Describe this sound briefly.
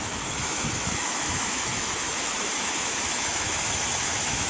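Waterfall: a steady, loud rush of falling water with an uneven low churning beneath it.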